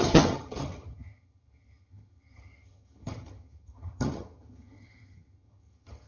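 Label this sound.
magnetic tiles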